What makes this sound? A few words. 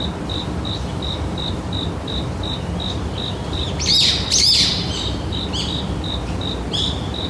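birds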